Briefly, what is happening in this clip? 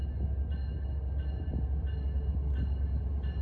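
Metra EMD F59PHI diesel locomotive pulling a commuter train into a station, its engine rumble growing steadily louder as it draws near and slows.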